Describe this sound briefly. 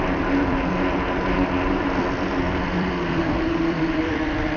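A steady motor hum with a slowly shifting pitch over outdoor background noise.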